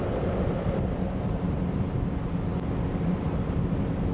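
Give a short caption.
Outboard motor of a small speedboat running steadily at planing speed, a constant drone under the rush of water off the hull, with wind buffeting the microphone.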